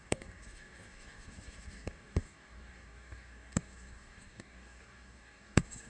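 Sharp taps of a stylus on a tablet screen, about five of them at irregular intervals, the last the loudest.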